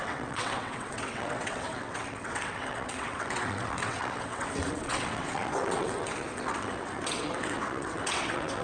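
Table tennis ball clicking off bats and table during a doubles rally, a series of sharp pings at irregular intervals over a steady background hum.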